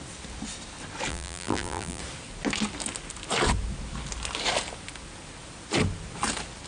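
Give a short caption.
Thick, glossy butter slime with soft clay mixed in, being squished, poked and stretched by hand.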